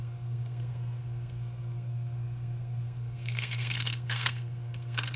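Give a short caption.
A steady low hum.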